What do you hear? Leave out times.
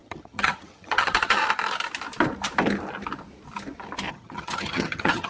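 White wire freezer basket rattling and clicking against the plastic slide rails of a bottom-freezer drawer as it is set back in place.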